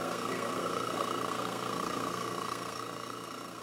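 Lawn tractor's engine running with a steady, rapid beat and a high steady whine, slowly growing quieter.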